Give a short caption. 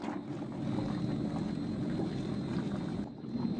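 Paint mixer running, its spinning shaft churning thick white distemper in a drum.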